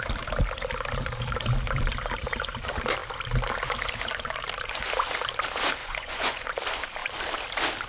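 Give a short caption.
A thin plastic grocery bag crinkling and rustling as hands dig through it and lift out plastic-wrapped burger patties, over water trickling among rocks.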